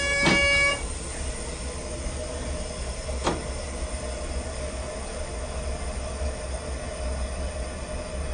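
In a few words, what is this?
train horn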